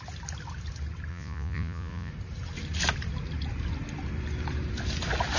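Pond water sloshing and splashing as a bamboo-framed fishing net full of mud is worked by men wading waist-deep, with a few sharp splashes about three seconds in and again near the end, over a low steady rumble.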